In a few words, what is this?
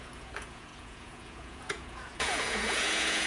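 electric drill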